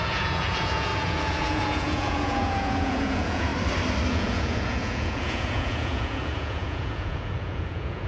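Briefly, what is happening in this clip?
Airbus BelugaST's two turbofan jet engines running loud as the plane touches down and rolls out on the runway.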